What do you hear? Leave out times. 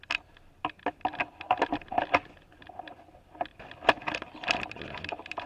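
Camera handling noise close on the microphone as the camera is moved and fitted back onto its stand.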